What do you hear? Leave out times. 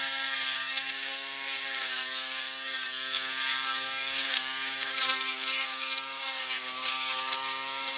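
Portable electric grass cutter's motor running with a steady whine, its pitch dipping briefly now and then.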